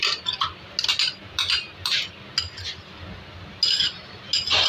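Spoon clinking and scraping against a glass bowl and a blender jar as yogurt is scooped into the blender. It makes irregular short clinks and taps, with a longer scrape near the end.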